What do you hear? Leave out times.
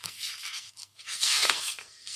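Paper rustling and handling noise from a paperback book being lowered and its page turned.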